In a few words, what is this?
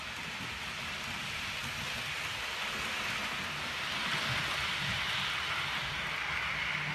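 model train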